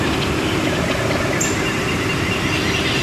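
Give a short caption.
Woodland ambience: small birds chirping and giving short repeated trills over a steady background noise.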